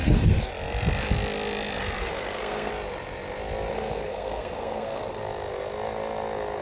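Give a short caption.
Battery-powered electric motors of a radio-controlled Lego rotary snow blower and its locomotive, whining steadily with a slightly wavering pitch as the train pushes through deep snow.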